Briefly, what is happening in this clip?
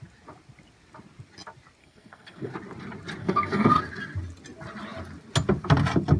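Water splashing and sloshing with scattered knocks and clunks against an aluminum boat hull as a sunken beaver trap is hauled up from the river by hand.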